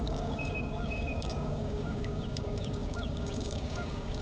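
Geese honking faintly, short calls repeating every half second to a second, over a steady low rumble of wind and water, with a few light clicks.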